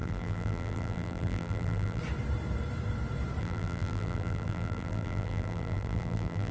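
A motor running steadily: a low rumble with a faint high whine above it, and a few light clicks.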